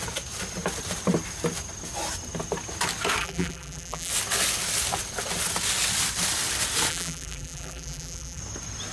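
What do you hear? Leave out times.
Plastic bag rustling and crinkling as a parcel is unwrapped by hand, with small clicks and taps from handling a box.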